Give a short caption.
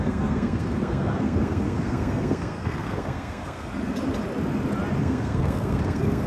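Busy city street ambience.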